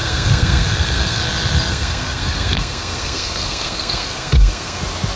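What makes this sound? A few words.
outdoor ambience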